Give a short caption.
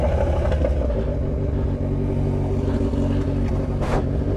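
Motorcycle engine running steadily at low speed in traffic.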